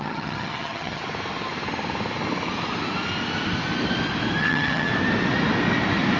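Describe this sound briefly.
Boeing 737 jet engines spooling up for the takeoff roll.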